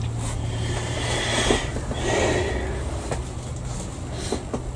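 A few light clicks of a plastic model part and hobby tools being set down on a workbench, with a long breath from the modeller about two seconds in, over a low steady hum.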